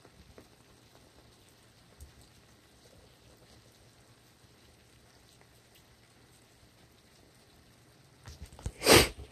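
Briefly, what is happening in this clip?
Hands handling a paper-lined plastic tub.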